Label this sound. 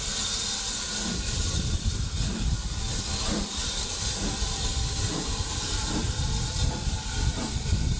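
steam locomotive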